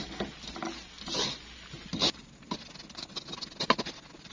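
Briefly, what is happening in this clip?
Wooden spatula stirring and scraping sugar-coated winter melon pieces around a nonstick wok as the syrup dries and crystallizes, in repeated gritty scraping strokes.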